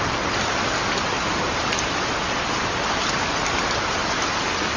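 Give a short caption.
Steady rain falling, an even hiss of many drops.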